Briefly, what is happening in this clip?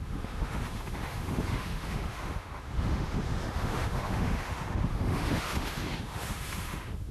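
Wind buffeting the microphone.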